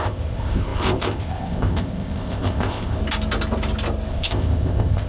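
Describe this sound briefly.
Scattered clicks and knocks inside a parked race car's cockpit as the driver climbs out with the engine off, over a steady low hum.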